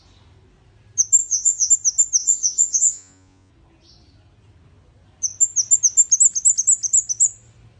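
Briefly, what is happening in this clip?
Red-headed flowerpecker (kemade kepala merah) singing.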